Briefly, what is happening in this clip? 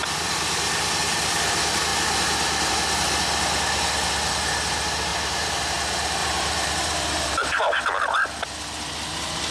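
Steady low rumble of a diesel freight locomotive running.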